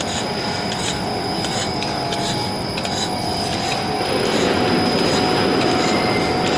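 Machinery of a PVC ceiling-panel production line running: a steady whir and hiss with a thin high whine and a faint regular ticking about twice a second, growing louder about four seconds in.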